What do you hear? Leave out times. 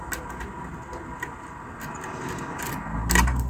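Lock picks working inside the cylinder of a Stalf cross-keyway garage lock: irregular small metallic clicks and scrapes as the pins are manipulated.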